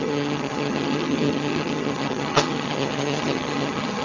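Steady background hum and hiss, with a faint murmur of voices early on and a single sharp click about two and a half seconds in.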